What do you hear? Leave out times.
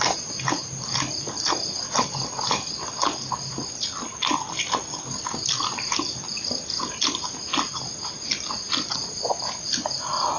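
Close-miked mouth sounds of someone chewing noodles.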